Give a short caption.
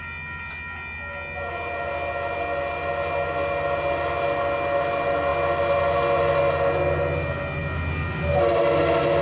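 Diesel passenger train approaching and passing at speed, sounding its chime air horn.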